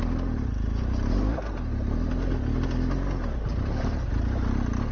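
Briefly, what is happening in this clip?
A BMW R1200 GS Adventure's flat-twin engine is pulling at low speed over a rough, technical dirt trail.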